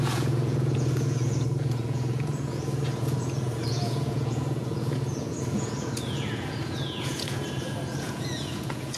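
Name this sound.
vehicle engine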